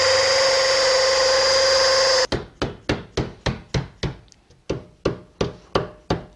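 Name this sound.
hammer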